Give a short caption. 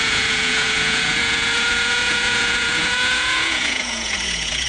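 Corded Bauer 1/2-inch hammer drill with a 3/8-inch carbide masonry bit hammer-drilling into a concrete floor slab, running loud and steady.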